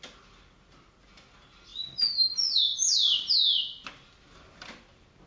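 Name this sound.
bird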